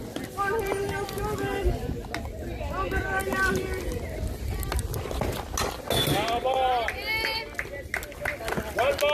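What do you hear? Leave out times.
Outdoor youth softball game: scattered calls and chatter from players and onlookers.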